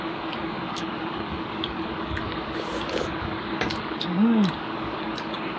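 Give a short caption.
Eating by hand from a steel plate: scattered light clicks and small metal clinks as fingers mix rice and curry against the steel plate and bowl, with quiet chewing, over a steady background hum.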